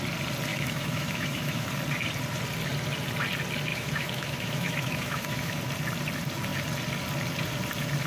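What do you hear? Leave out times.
Marinated steak frying in oil in a pan: a steady sizzle full of small pops and crackles, over a constant low hum.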